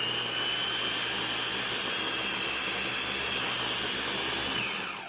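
Ninja electric food chopper running, grinding cooked chicken and chana dal into a fine paste. It gives a steady high motor whine that winds down and stops near the end.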